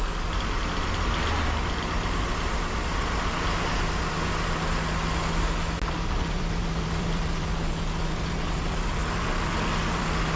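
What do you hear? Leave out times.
Bus engine running steadily under way, with tyre and road noise, heard from the driver's cab as an unbroken low drone with a steady hum.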